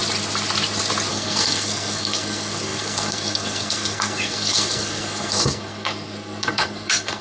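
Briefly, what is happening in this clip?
Kitchen sink sounds: water running from a tap with dishes and cutlery clinking now and then, over a steady low hum.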